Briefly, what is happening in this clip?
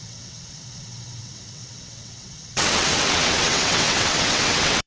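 Water spraying from a rocket-engine injector plate at about 400 psi in a cold flow test: a steady hiss.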